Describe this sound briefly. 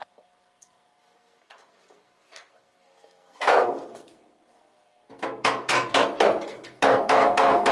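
Metal knocks and clanks from locking pliers being handled and clamped onto a steel fender trim piece.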